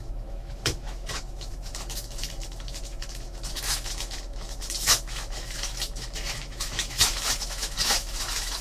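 Foil trading-card pack torn open and crinkled by hand: a run of crackling rustles with a few louder sharp tears.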